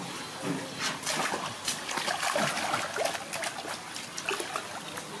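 Water splashing and sloshing in a round concrete water tank as a baby monkey swims in it, in quick irregular splashes that are loudest about two and a half seconds in.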